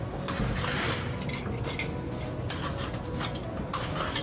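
Hand vegetable peeler scraping the skin off a snake gourd over a stainless steel sink: short, irregular strokes, each with a sharp click.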